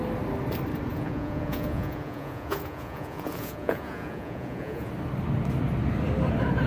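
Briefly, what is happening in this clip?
Steady low rumble of road traffic outdoors.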